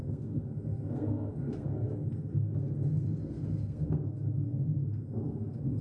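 Funicular car running along its track: a steady low rumble with a few light clicks.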